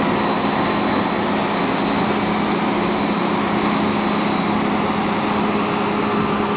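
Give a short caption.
New Holland combine harvester running steadily while harvesting, its engine and threshing machinery making a constant drone with a steady low hum.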